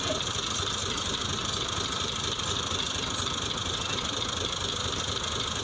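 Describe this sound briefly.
Massey Ferguson tractor's diesel engine running at a steady idle, heard close up, with a strong steady hiss over the low engine note.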